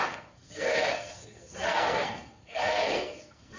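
Studio audience shouting numbers in unison, counting up together with one loud group shout about every second.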